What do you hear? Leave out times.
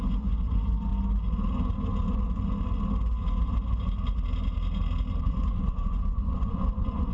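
Go-kart engine running at speed on a track, its pitch rising and falling as the kart accelerates and slows. A heavy, steady rumble comes through the camera mounted low on the kart.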